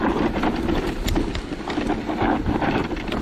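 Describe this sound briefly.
Merida eOne-Sixty electric mountain bike ridden over a rough trail.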